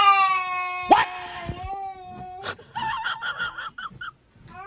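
A cat yowling: a long drawn-out cry that starts high, falls and then holds steady for over two seconds, with a second long cry beginning near the end.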